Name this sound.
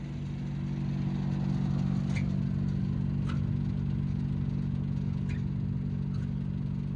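wood chipper engine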